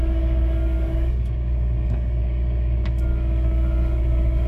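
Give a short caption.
John Deere mini excavator's diesel engine running steadily, heard from inside the closed cab, as the boom and swing are worked.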